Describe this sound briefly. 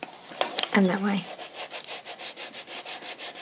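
A bone folder rubbed back and forth over freshly glued paper, pressing it down into the crease of the journal's fold.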